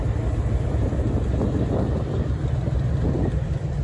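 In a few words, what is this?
locomotive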